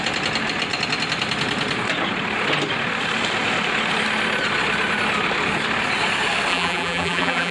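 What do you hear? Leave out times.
Excavator-mounted hydraulic rock breaker demolishing a brick wall: the excavator's diesel engine runs steadily under load.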